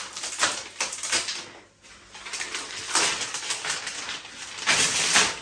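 Clear plastic wrapping being pulled off a new rolled rug, crinkling and rustling in several uneven swells.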